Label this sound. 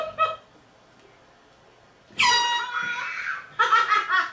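air horn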